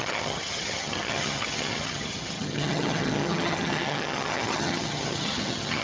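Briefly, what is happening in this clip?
Wind buffeting the microphone of a camera carried by a skier going downhill, with the hiss and scrape of skis on snow.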